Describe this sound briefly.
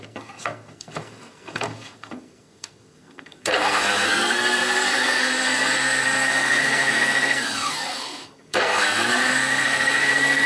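White kitchen food processor: plastic clicks and knocks as the lid is fitted onto the bowl.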